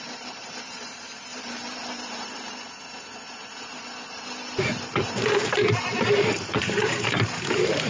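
Small DC motor water pump running with a faint steady hum. From about four and a half seconds in, a run of irregular sharp knocks and clicks.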